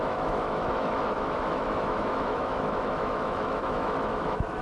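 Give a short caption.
Textile-mill machinery running with a steady, many-toned hum.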